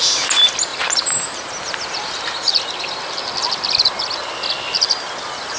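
Tree swallows calling: a scatter of short, high chirps and twitters through the whole stretch.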